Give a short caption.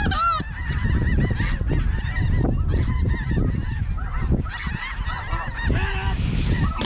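A flock of snow geese calling overhead, a dense chorus of high, yelping honks.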